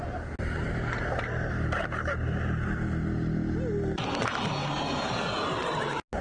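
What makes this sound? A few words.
skateboard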